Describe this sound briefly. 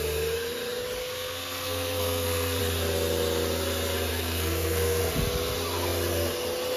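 Kärcher K1900PS electric pressure washer running under load.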